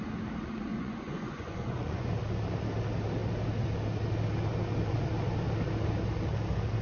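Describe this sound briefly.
Light seaplane's propeller engine droning steadily in flight, with rushing air.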